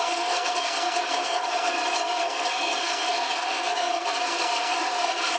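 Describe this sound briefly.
Flow bench motor running steadily and drawing air, a steady whine over the rush of air. Its speed control holds the test depression at about 28 inches of water while the flow climbs toward 300 cfm.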